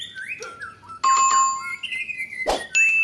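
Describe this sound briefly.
A songbird singing a fast, varied run of whistled chirps and sliding notes, broken by several sharp clicks.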